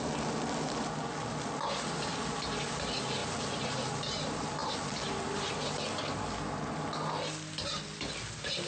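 Pieces of blanched pork intestine sizzling in hot oil in a wok while a metal ladle stirs and scrapes them, frying out their excess water. The loudest scrape of ladle on wok comes about one and a half seconds in. The sizzle eases near the end, leaving separate scrapes.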